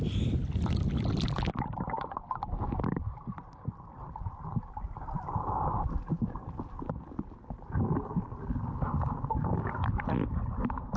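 Water sloshing at the surface, then, about two seconds in, the muffled underwater sound of a GoPro going under: a low rumble with gurgling bubbles and scattered clicks as a snorkeler swims below the surface.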